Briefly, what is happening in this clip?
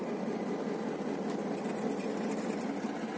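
Diesel locomotive of class 644 running steadily as it passes slowly, its engine sound mixed with the rolling of the train on the rails.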